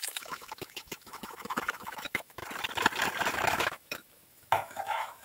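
Metal spoon stirring soapy liquid in a glass bowl, faintly clinking and scraping against the glass in irregular small ticks, with a short pause near the end.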